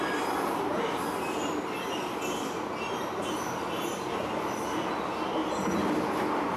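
MTR M-Train electric multiple unit running at speed, heard inside the passenger car as a steady rumble of wheels and running gear, with brief high-pitched squeals now and then.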